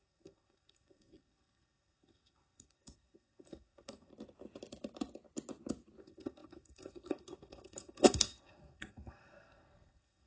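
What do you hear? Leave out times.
Precision screwdriver working the pivot screw of a Bestechman Mini Dundee folding knife.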